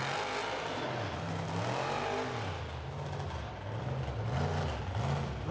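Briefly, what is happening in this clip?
Mega truck's engine revving hard in repeated surges, its pitch climbing and dropping several times as the truck drives through the dirt.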